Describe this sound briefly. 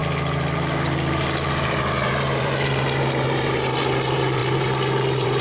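A small light helicopter flying past just after take-off.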